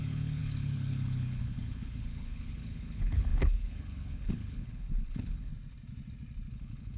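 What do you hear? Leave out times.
Motorcycle engine under way, its revs rising and falling again and again through the gears, with wind noise on the microphone.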